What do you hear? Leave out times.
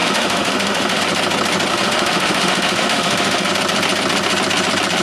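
Success Lucie overlocker (serger) running at speed, sewing a narrow three-thread overlock seam on fabric: a steady, very fast mechanical rattle that starts abruptly and stays even, from a machine called a little noisy.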